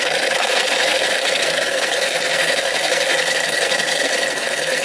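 Pull-cord manual food chopper whirring steadily as its blades spin, chopping tomato and cucumber.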